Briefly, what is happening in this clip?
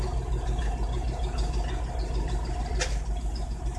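A vehicle engine idling steadily, an even low drone that does not change.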